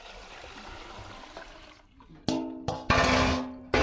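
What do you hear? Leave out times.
Water poured from an aluminium basin through a plastic colander into a pot of grains, a steady splashing pour.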